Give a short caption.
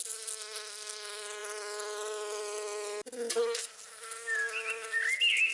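Flying insects buzzing. First comes a steady, high wing buzz.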